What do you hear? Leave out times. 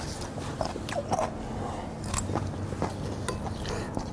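A person eating spoonfuls of broth and rice: quiet chewing and mouth sounds, with scattered sharp clicks of a metal spoon against the stone pot and dishes.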